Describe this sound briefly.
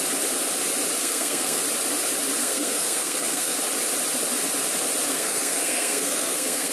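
A small stream cascade pouring over rocks into a pool, a steady rush of splashing water.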